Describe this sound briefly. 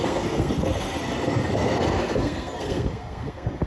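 Freight train container wagons rolling past, their wheels clattering over the rail joints with a steady rushing roar.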